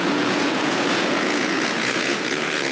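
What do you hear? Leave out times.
Several 450-class supercross motorcycles racing, their engines running together as a steady drone whose pitch rises and falls with the throttle.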